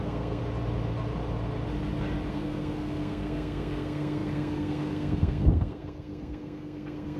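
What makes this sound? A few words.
traffic noise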